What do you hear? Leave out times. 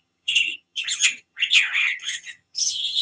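Caged Irani jal songbird singing a long run of fast, high chirping and twittering phrases.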